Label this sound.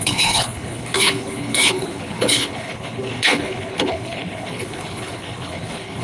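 wok stirring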